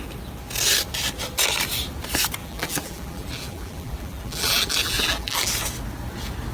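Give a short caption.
Scissors snipping through a tissue-paper print backed with printer paper: faint, short cuts with pauses between.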